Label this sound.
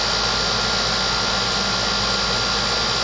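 ambient noise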